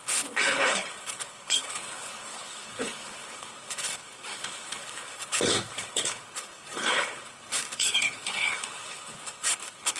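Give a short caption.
A metal slotted spoon scraping and knocking against a metal kadhai as fried maida namkeen pieces are scooped out of hot oil.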